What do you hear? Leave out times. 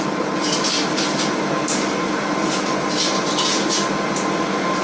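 Scattered light crackles and scrapes of hands peeling and handling eggs at a kitchen counter.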